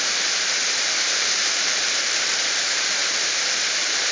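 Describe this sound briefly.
Small woodland waterfall and rocky creek: a steady rush of falling and tumbling water over boulders.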